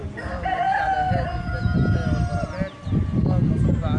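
A rooster crowing once, a long call of about two seconds that holds nearly level in pitch and tails off slightly at the end.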